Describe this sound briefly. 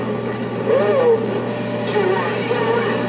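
CB radio speaker carrying unclear voices of other operators on the channel over a steady low hum.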